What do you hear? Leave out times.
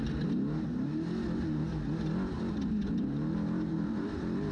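Trophy truck's V8 engine at race pace, heard from on board, its pitch rising and falling over and over as it is revved and backed off. Under it runs a steady rush of noise, with a few brief knocks.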